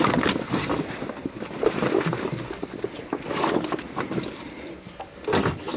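Irregular knocks and rustles as a large wels catfish is handled and shifted on a plastic unhooking mat on a boat deck, over a steady background hiss.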